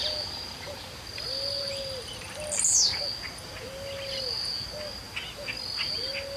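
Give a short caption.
Songbirds singing.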